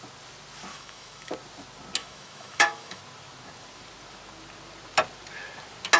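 Click-type torque wrench clicking as a rear brake caliper bolt is tightened to 46 ft-lbs: a handful of sharp metallic clicks spread over several seconds, the loudest about two and a half seconds in and twice more near the end.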